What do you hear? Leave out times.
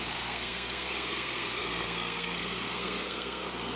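Farm tractor's diesel engine running steadily under load, pulling a spring-tine cultivator through ploughed soil.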